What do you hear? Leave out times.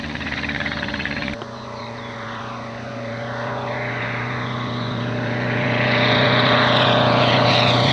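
Midget Mustang light aircraft's propeller engine at full power, climbing after takeoff.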